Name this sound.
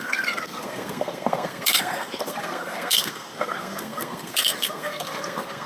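dishes clinking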